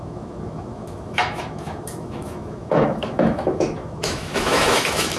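A few light clicks, then two knocks about half a second apart as a Ridgid 18V battery charger is set down on a wooden table, followed from about three and a half seconds in by continuous rustling of packaging in a tool bag.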